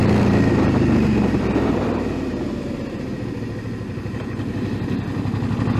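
Suzuki V-Strom 650's V-twin engine running at low revs on a slow climb through a hairpin. Its sound fades over the first few seconds and builds again near the end.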